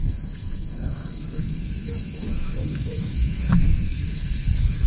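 Steady high-pitched insect drone in open countryside, with a low rumble underneath and a single soft knock about three-quarters of the way through.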